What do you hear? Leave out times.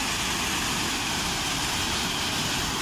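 Dam spillway discharging: water pouring from the open gates down the concrete face and crashing into the river below, a steady rush.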